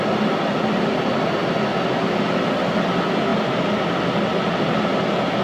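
Steady hum and hiss of a New York City subway car's ventilation and air-conditioning fans, with the train stalled on the line. No clatter of wheels or separate knocks.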